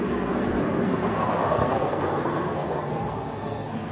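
Steady motor-vehicle traffic noise with engine hum, swelling a little around two seconds in as a vehicle goes by.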